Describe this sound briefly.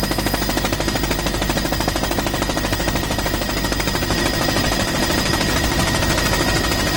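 Helicopter heard from on board.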